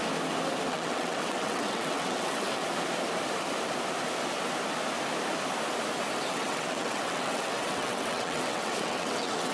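Steady outdoor background noise: an even hiss with no distinct events.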